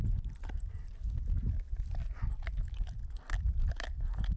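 Doberman gnawing a frozen raw pig's foot: irregular wet chewing with many sharp clicks and crunches of teeth on bone and frozen meat.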